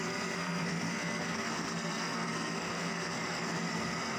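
Centre lathe running with a steady hum and a high whine while turning the outer diameter of a mild steel bush blank.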